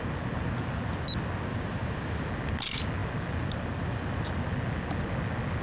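Steady low outdoor rumble, with a faint short blip a little before a second in and a short sharp click about two and a half seconds in.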